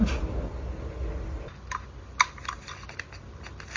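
Scattered light clicks and taps of hands handling small parts and tools on a workbench. A low background hum stops abruptly about one and a half seconds in, after which the clicks come in a quick irregular run.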